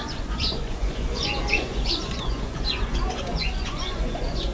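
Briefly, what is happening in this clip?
Cape sparrows chirping.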